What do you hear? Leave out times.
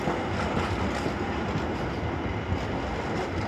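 Freight train of empty container flat wagons rolling past, wheels and bogies clattering and rumbling steadily.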